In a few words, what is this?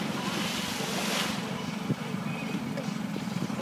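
splash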